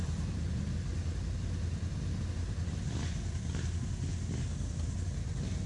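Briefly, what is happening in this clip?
Kawasaki KVF 750 Brute Force quad's V-twin engine running steadily at low revs under load in mud.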